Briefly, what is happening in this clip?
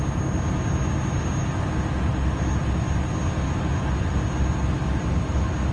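Steady low drone of heavy diesel machinery, with several steady engine tones and a faint high whine over it.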